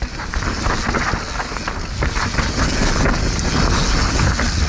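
Mountain bike descending a rough dirt trail: tyres running over the ground and the bike rattling with many short knocks and clicks, over a steady low rumble of wind on the microphone.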